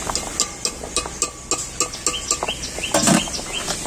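Metal clinks of a wire skimmer knocking against a steel wok and plate as boiled potatoes and eggs are lifted out, a few sharp clinks a second with a brief ring, and a louder clatter a little after three seconds in. Faint bird chirps behind.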